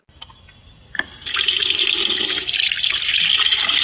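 A single click, then about one and a half seconds in water starts running from a plastic water jug's tap into a stainless steel sink basin as a steady splashing stream.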